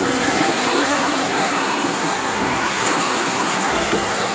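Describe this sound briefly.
Underground cave stream running steadily, an even hiss of fast-moving water.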